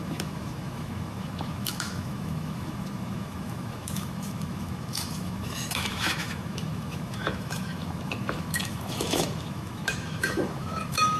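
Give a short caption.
Close-miked eating sounds: chewing, with wet mouth clicks and smacks scattered through, over a steady low hum.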